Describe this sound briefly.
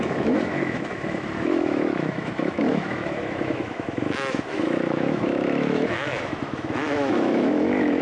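Kawasaki KX-F four-stroke single-cylinder motocross engine ridden hard, heard on board: revs rise and fall through the gears, with brief throttle-offs between climbs.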